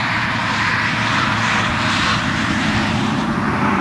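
A steady engine drone: an even rushing noise over a low hum, with no breaks.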